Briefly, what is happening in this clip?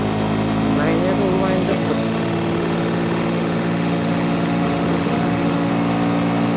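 Suzuki GSX-S150's single-cylinder engine running under way at a steady cruising speed.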